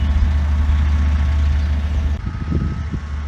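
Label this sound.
sprayer engine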